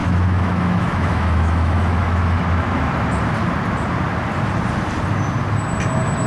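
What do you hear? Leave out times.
Steady outdoor vehicle and engine rumble, like street traffic or idling trucks, with a deeper rumble swelling a couple of times and a few brief high-pitched chirps.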